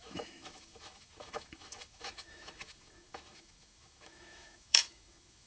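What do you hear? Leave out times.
Motorcycle front brake caliper and ABS sensor being handled and fitted: scattered light metallic clicks and taps.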